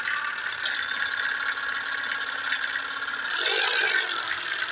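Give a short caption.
Small electric motor of a toy tractor running with a steady high whine as its wheels spin in sand.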